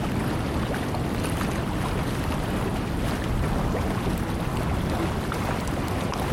Sound tide, Small pier, sound of the waves
Zoom H2n MS+XY